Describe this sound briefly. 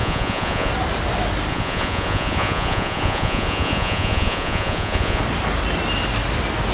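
Steady rain falling, with a few faint short ticks on top.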